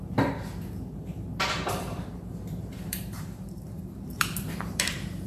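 A few light, separate clicks and clinks from small screws and a switch wall plate being handled, over a steady low hum.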